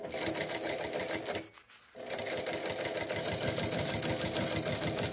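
New-Tech GC-0303 walking foot industrial sewing machine, driven by its servo motor, stitching through thin leather: a fast, even stitching rhythm in two runs, with a brief stop about one and a half seconds in.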